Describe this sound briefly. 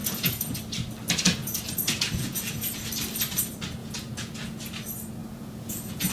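Puppy at play with its toys: irregular clicks and light rattles of claws and toys on the floor, coming in quick clusters.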